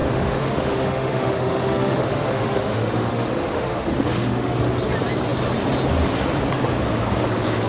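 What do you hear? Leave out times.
Outboard engines of center-console boats running through rough, choppy water, mixed with splashing waves and wind on the microphone.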